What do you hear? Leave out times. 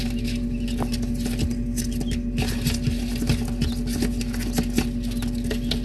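Newly hatched quail and chicken chicks.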